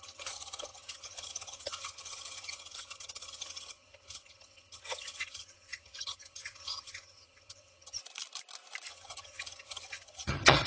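Light clicks and taps of metal cans and a can opener being handled at a stovetop. About ten seconds in this gives way to louder clattering, with a sharp knock near the end as peas and can liquid spill onto the cooktop.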